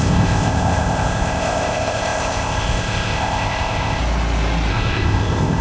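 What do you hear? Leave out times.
A heavily loaded Hino 500 truck's diesel engine pulling uphill, growing louder as it nears.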